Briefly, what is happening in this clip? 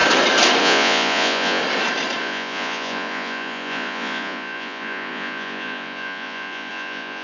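Freight train of empty intermodal well cars rolling past: steel wheels clattering over the rail joints, with the cars rattling and clanking and a thin steady high tone over it all.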